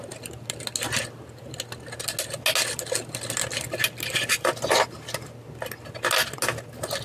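Hard 3D-printed plastic parts clicking and knocking as a small gear and axle are pushed into the gearbox of a plastic Strandbeest model. Scattered sharp clicks, two louder ones about three seconds in and a little past six seconds.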